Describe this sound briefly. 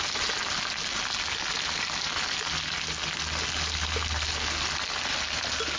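Oil sizzling and crackling steadily in a pan as blended chili and tomato paste fries.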